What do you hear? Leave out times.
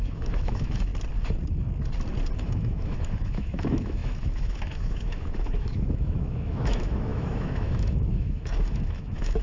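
Wind buffeting the rider's action-camera microphone on a fast mountain-bike descent, with knobby tyres running over dirt and roots and the bike rattling and clacking over bumps.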